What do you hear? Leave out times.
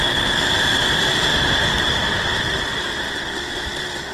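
1984 Suzuki TS185 two-stroke single-cylinder engine running while the bike is ridden on a dirt track, its pitch rising and falling with the throttle.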